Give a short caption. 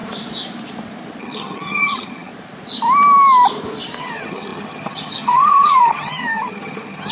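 Kittens mewing: many short, high-pitched mews in quick succession.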